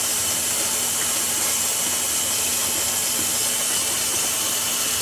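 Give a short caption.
Steady, even hiss with a faint low hum underneath, unchanging throughout, with no distinct knocks or clicks.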